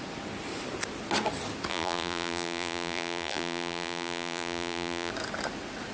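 A few sharp clicks and taps from handling a steel-bracelet smartwatch and its box, the loudest about a second in, with faint rustling between them against near silence.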